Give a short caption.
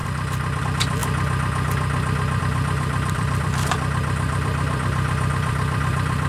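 Engines of rice-harvesting machinery, a combine harvester and tracked rice haulers, running steadily at idle with a deep, even hum.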